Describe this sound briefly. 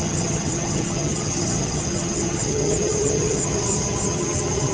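Crickets chirping steadily in a continuous high, finely pulsing trill, over a low background rumble.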